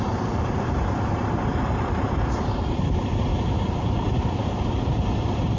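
Semi tractor's diesel engine running at low speed, a steady low rumble, as the truck creeps backward under load.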